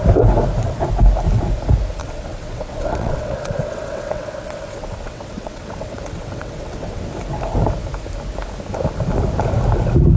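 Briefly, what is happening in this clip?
Underwater sound from a camera mounted on a speargun.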